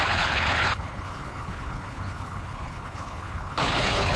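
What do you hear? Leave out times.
Tractor engines running steadily while ploughing, in several short clips that cut in and out abruptly. A hiss over the low engine hum is louder in some clips than in others.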